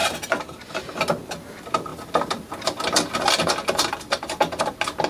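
Hands handling an electricity meter's plastic case and terminal cover: a rapid, irregular run of clicks, taps and scrapes.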